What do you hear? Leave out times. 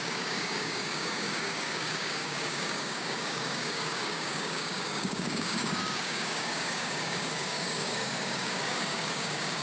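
Modified pulling tractor's engine running hard and steady at high revs as it drags a weight-transfer sled down the track.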